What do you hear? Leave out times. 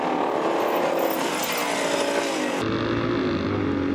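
Racing motorcycle engines revving hard and passing, their pitch rising and falling through gear changes. The sound changes abruptly several times, where separate recordings are cut together.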